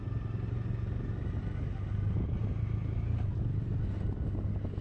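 Motorcycle engine running at a steady speed, a low hum with wind and road noise.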